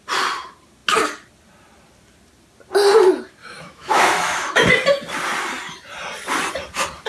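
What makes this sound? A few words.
child laughter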